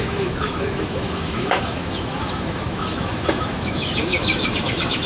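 Outdoor ambience with small birds chirping: a quick run of high chirps about four seconds in. A single sharp click comes about two seconds in.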